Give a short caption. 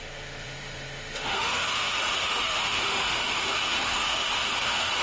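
Starter motor spinning a Honda D-series SOHC VTEC engine with its spark plugs out and ignition disabled, a steady whir, to prime the oil pump and filter before the first start.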